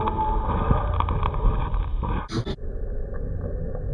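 Slowed-down, muffled sound of a Zippo lighter flame as orange peel oil is squeezed into it: a faint low rumble with light ticks. A brief sharp click comes about two and a half seconds in.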